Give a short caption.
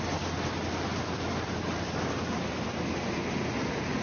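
Combine harvester running steadily while cutting rice: a dense, even mechanical noise with a constant low hum underneath.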